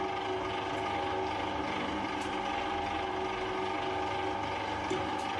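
Twin-shaft metal shredder comes on abruptly and runs empty, its rotating cutter shafts and drive making a steady mechanical whine with a grinding rattle underneath.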